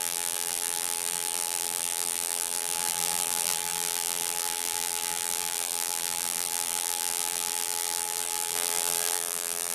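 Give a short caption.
4-axis CNC router spindle cutting with a small end mill, carving a hand shape from a blank on the rotary axis.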